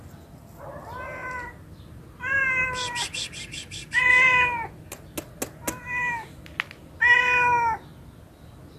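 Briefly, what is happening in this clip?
Grey tabby cat meowing again and again, about eleven short calls, each rising and falling in pitch.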